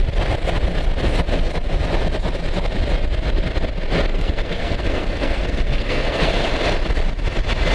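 Passenger carriages of a steam-hauled train rolling across a steel trestle bridge: a steady rumble of wheels on the rails, with many small clicks and clacks.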